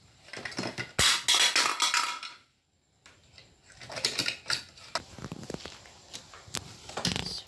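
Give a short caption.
Plastic toys clattering and knocking against a perforated plastic basket as a baby monkey rummages through them, in irregular bursts of rattling with near-silent gaps between.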